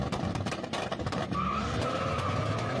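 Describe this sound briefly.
A BMW M5 and a 1.8 turbo Mk2 VW Golf are held at steady raised revs.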